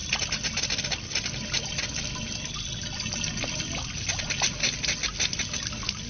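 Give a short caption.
A small fountain jet spraying water up over a pond, with the falling droplets splashing steadily back onto the water surface as a dense run of tiny splashes.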